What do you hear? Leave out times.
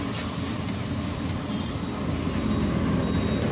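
A metal ladle scraping and stirring chole on a large flat griddle, with a few short clicks of metal on metal, over a steady rumble of street traffic and background voices.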